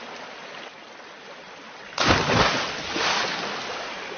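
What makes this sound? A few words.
water splash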